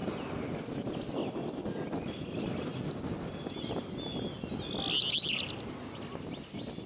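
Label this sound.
birds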